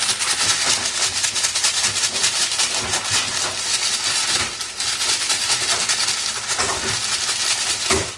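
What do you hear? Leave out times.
A plastic bag shaken hard with chicken pieces and crumb coating mix inside.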